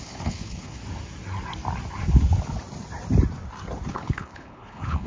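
American Bully dogs play-fighting, with short, louder low sounds about two and three seconds in.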